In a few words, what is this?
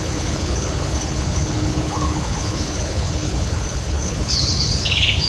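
bird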